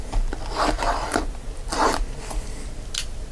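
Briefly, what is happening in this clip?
Cardboard trading-card boxes being handled and opened.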